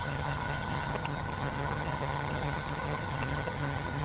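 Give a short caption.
Wind buffeting a bike-mounted action camera's microphone at road-race speed, mixed with tyre and road noise, with a steady high whine running underneath.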